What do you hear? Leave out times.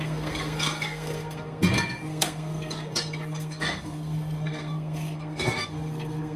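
A hose-making machine's electric motor hums steadily. Irregular sharp metallic clinks and knocks sound over the hum as metal tools and mandrels are handled.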